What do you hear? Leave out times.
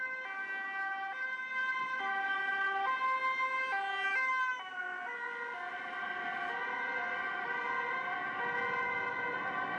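Two-tone sirens of Dutch emergency vehicles, an ambulance and a police van, sound together. Their high and low notes alternate out of step with one another over the noise of passing traffic.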